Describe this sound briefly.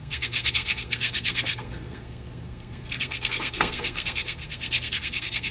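Garlic cloves rubbed on a small handheld metal grater: quick, rapid rasping strokes in two bouts.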